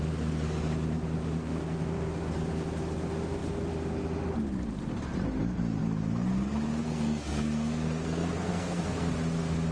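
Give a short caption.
Sherp ATV's diesel engine running steadily as it drives.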